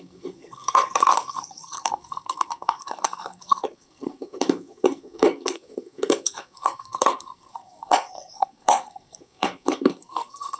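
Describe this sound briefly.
Close-up mouth sounds of eating: a bite.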